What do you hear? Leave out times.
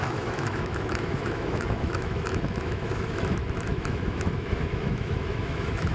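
Steady wind rush on the microphone of a camera on a road bike riding at about 25–33 km/h, with tyre and road noise under it and a faint steady hum.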